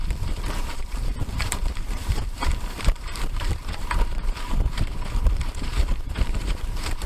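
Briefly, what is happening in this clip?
A bicycle rolling fast over a loose gravel track, picked up by a camera riding on the bike: a constant rattle of small knocks from the stones, over a low rumble of wind on the microphone.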